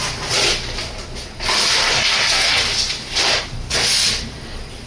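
Baking paper rustling in several short bursts as a sheet of ready-rolled pastry is unrolled and peeled off it.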